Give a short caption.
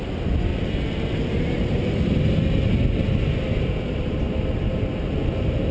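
Wind rushing over the microphone and tyre noise on asphalt as a mountain bike coasts down a paved road. Under it a faint thin whine slowly rises and falls in pitch as the speed changes.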